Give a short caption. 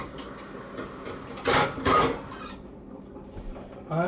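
Kitchen clatter: scattered clinks and knocks of dishes, pots and utensils being handled.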